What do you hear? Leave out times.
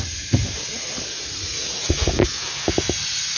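Scattered clunks and knocks with rustling of someone getting out of a car, as the car door is handled and the handheld camera bumps about.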